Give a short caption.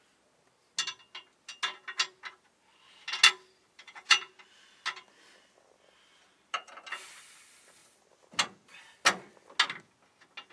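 Hand ratchet wrench clicking in short quick runs, with metal clinks, as the rear bumper's mounting bolts are run in on a 2003 Toyota Tacoma.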